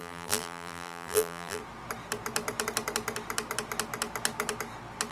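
Light metal clicks from a vintage sewing machine's feed-dog mechanism being worked by hand: a few single clicks, then a quick run of about six a second for about three seconds, then a few more. The mechanism, freed of gummed old oil with heat and fresh oil, now moves and springs back.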